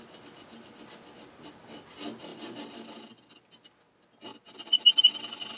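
Flush cut saw cutting through a small piece of wood in a series of rasping strokes. The sawing pauses briefly about three seconds in, then resumes louder, with a thin high ringing note in the strokes.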